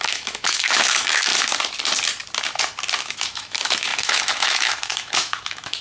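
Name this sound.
plastic packaging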